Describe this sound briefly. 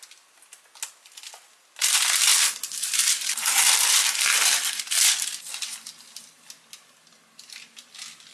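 Kitchen handling sounds: plastic food packaging and containers rustling and crinkling in irregular bursts, with short knocks and clatter of items being picked up and set down.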